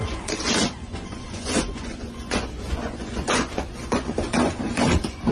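A large cardboard shipping box opened by hand: irregular rustles, scrapes and knocks of cardboard flaps and packing paper, the loudest near the end.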